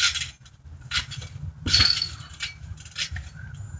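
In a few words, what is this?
trampoline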